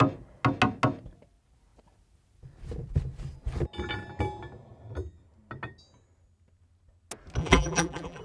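Metal being handled: clusters of sharp clicks, clinks and knocks, with a brief metallic ring near the end.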